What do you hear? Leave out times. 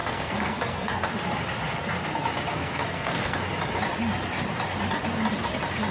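Bottle unscrambler and capsule counting line running: a steady low machine hum with continuous light rattling and clicking.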